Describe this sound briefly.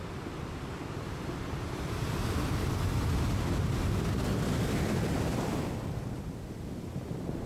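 Small sea waves breaking and washing onto a beach.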